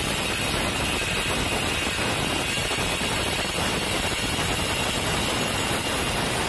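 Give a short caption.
Handheld angle grinder cutting a porcelain tile: a loud, steady grinding of the disc through the tile.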